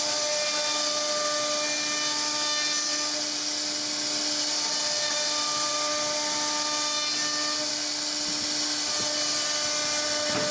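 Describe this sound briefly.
CNC router spindle running, its bit cutting a carved pattern into a wooden panel with a steady hiss.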